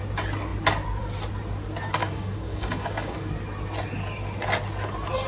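Light irregular clicks and knocks of small plastic drone parts and packaging being handled, over a steady low hum.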